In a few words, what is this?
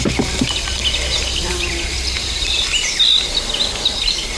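ambience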